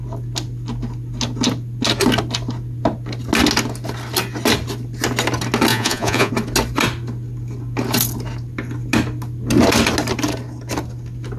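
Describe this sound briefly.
Irregular hard plastic clicks, taps and knocks as an HP OfficeJet Pro's paper pickup roller assembly is worked back into its slot in the printer's plastic frame.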